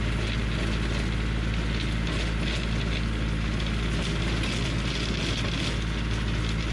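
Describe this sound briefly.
Yanmar compact tractor's diesel engine running steadily under load, driving a rear PTO mower that chops into woody brush.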